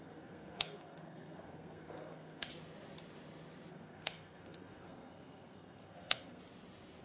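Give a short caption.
Kitchen scissors snipping through sticky muah chee in a glass bowl.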